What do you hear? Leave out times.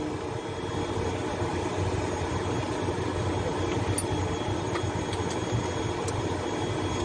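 Pratt & Whitney PW127M turboprop engine of an ATR 72-600 running at ground idle just after start, heard from inside the cockpit.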